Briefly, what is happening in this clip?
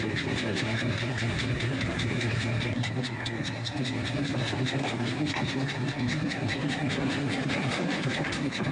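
Stone crusher running steadily under its motor: a constant low engine hum under a fast, continuous rattle and clatter of stone being broken.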